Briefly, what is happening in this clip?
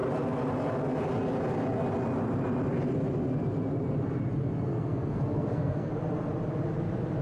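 Jet airliner passing low overhead.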